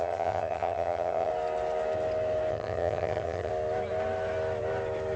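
A train horn sounding one long blast, a loud chord of several steady tones held together, which cuts off near the end. A low rumble joins about two seconds in.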